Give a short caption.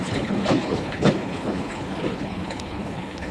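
Class 205 'Thumper' diesel-electric multiple unit, powered by an English Electric four-cylinder diesel engine.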